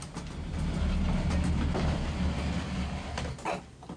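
A low rumbling hum that builds and fades over about three seconds, with a few light clicks.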